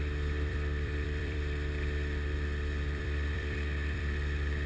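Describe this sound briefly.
Sea Ray Sea Rayder jet boat's two-stroke engine running at a constant speed, a steady drone with no change in pitch. It is being test-run after new plugs and cleaned carburettors.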